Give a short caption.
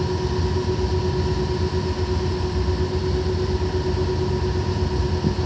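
Steady machine hum with a constant low tone and a fainter higher one over a hiss.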